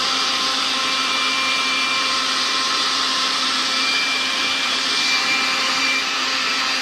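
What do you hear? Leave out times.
Stick vacuum cleaner running steadily: a constant motor whine over a hiss of suction, its note drifting slightly as the nozzle is worked over fabric cushions.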